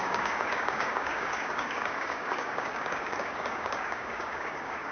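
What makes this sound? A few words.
crowd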